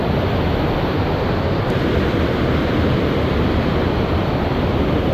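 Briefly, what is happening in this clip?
Steady rush of river water spilling below a lock and dam, an even roar without breaks.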